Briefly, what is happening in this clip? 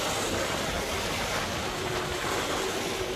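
Diesel engine of heavy road-construction machinery running.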